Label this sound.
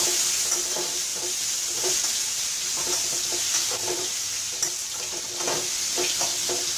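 stir-frying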